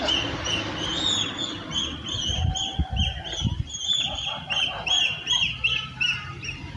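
A duckling peeping over and over, short high calls about three a second, stopping about six seconds in. A few low thuds come around two and a half seconds in, and a sharp click about six and a half seconds in.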